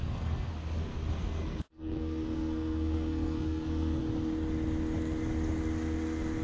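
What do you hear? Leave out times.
A pontoon boat's motor running steadily under way, mixed with rushing air and water.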